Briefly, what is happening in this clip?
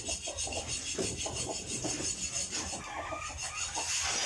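Steel hand file scraping along a metal blade in repeated strokes to sharpen it. Chickens cluck.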